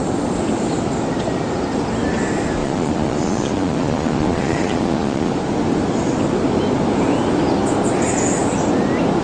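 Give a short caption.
Steady outdoor rushing ambience of wind and distant sea.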